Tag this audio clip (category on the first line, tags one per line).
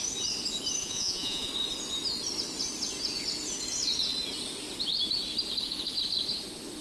Soundscapes > Nature
sound-installation
field-recording